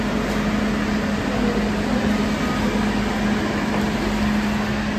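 Steady low hum over a constant hiss of indoor background noise.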